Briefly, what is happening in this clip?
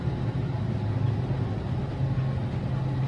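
Steady low hum over a constant rushing noise, typical of a store aisle's refrigerated display cases and ventilation.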